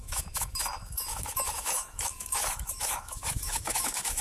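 A small stiff-bristled brush scrubbing the chain-oil outlet hole and channel on a petrol chainsaw's body in quick, irregular scratchy strokes, clearing out old oily sawdust.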